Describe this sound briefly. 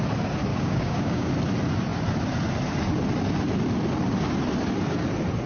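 Surf breaking and washing up a pebble beach: a steady rushing noise, with wind on the microphone.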